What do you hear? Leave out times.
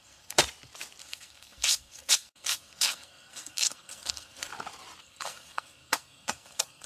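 Machete blade chopping into a red bamboo shoot: a run of sharp chops.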